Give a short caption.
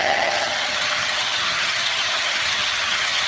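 HO scale Bachmann model diesel locomotive and its coal cars rolling past close by on sectional track.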